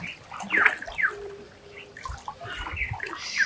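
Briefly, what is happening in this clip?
Water splashing and sloshing in irregular strokes as a person swims through a river.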